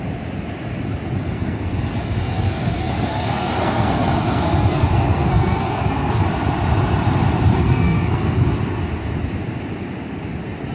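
Ocean surf breaking and washing up a sandy beach, swelling to its loudest in the middle and easing off near the end, with wind rumbling on the microphone.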